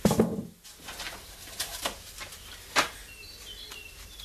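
A bird chirping: a run of short, high, slightly falling notes in the second half. Before it come a dull knock about a quarter second in and a few sharp clicks from plastic plant pots being handled.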